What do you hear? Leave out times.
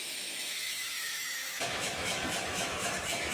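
Angle grinder cutting steel, a steady high hiss.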